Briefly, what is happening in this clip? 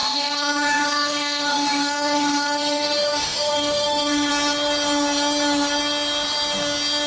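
Oscillating cast saw running with a steady whine as its vibrating blade cuts through the fiberglass of a TCC-EZ total contact cast.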